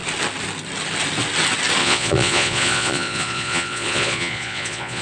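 Clear plastic bag crinkling and rustling as it is handled and opened around the mixer's metal beaters and a cardboard box, with one dull knock about halfway through and a faint thin squeak just after.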